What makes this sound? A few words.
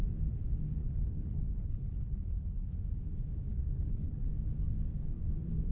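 rumble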